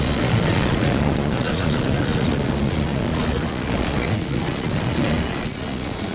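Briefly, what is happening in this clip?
Autorack freight cars rolling past at close range, with a steady rumble of steel wheels on rail.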